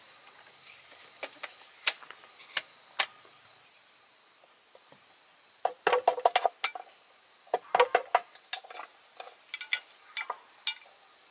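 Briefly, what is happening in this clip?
Scattered light wooden clicks and knocks of bamboo pieces being handled and fitted together.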